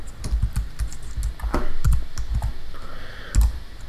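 Computer keyboard keys being pressed: irregular clicks and taps, with a louder thump about two seconds in.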